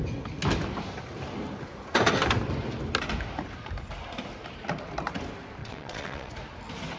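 Skateboard wheels rolling over concrete with a steady low rumble, broken by sharp board impacts: a loud clack about one and a half seconds in and a few lighter knocks after it.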